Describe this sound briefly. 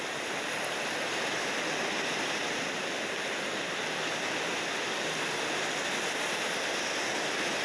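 Steady rush of ocean surf and moving water, with no distinct events.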